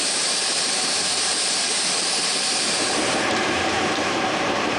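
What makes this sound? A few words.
spray gun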